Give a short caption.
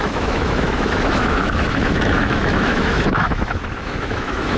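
Wind buffeting the microphone and tyres rumbling over a dirt trail while riding a 2020 Specialized Turbo Levo electric mountain bike at speed.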